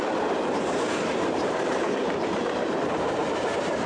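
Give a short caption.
Freight cars of a fast-moving train rolling past close by, their steel wheels on the rails making a loud, steady rumble.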